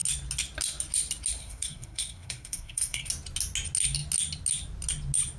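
Metal teaspoon stirring in a small drinking glass, clinking against the glass about four times a second, stopping near the end. It is mixing powdered hand-rearing formula with boiled water into a thin, watery feed.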